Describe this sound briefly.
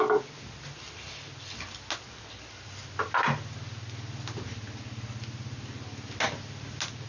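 Sticks of firewood knocking and clicking as they are pushed and arranged in a wood fire under a cooking pot.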